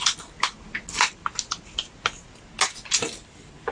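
A small round of cheese being unwrapped by hand: a run of irregular, sharp crinkles and clicks from its wrapper that stops near the end.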